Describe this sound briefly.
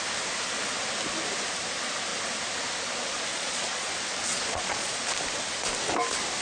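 Steady, even rushing noise outdoors.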